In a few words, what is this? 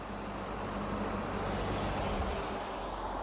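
road traffic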